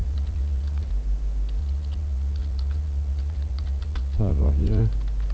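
Computer keyboard typing: a scatter of light, irregular key clicks over a steady low electrical hum.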